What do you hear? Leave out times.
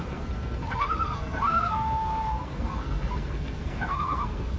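Common loon giving its tremolo: rapid wavering calls, repeated in several bursts.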